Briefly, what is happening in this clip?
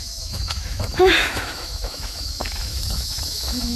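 Footsteps on a dirt track and dry leaves under a steady high insect drone.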